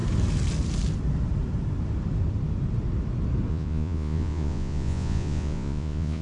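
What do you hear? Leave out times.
Wind buffeting the microphone in a steady low rumble.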